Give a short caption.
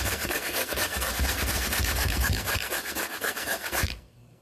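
Raw carrot being grated on the coarse holes of a stainless steel box grater: rapid, even rasping strokes.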